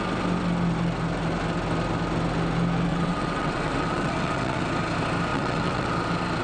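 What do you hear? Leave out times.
Single-cylinder four-stroke gas engine of a 1996 Yamaha G14 golf cart running with a loud knock. It runs steadily.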